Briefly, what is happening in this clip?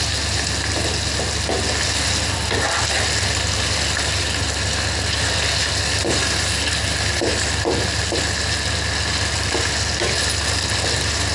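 Chicken, tomatoes and a little water sizzling steadily in a karahi.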